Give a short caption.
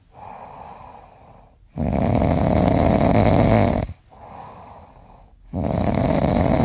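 Grey cat snoring in its sleep.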